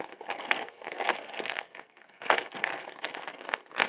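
Metallic anti-static bag crinkling as a graphics card is lifted out of its box in the bag and handled. It comes as an irregular string of crackles, with louder crinkles about two-thirds of a second in, around a second in, and again about halfway through.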